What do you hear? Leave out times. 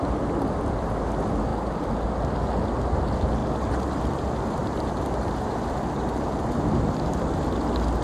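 Steady rush of flowing river water, an even, unbroken noise with a constant low rumble underneath.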